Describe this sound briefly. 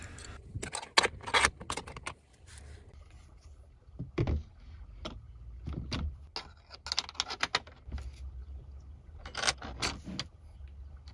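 Light metal clicks and clinks as galvanized pipe clamps and their bolts are handled and fitted into a steel unistrut bracket, coming in small clusters with pauses between.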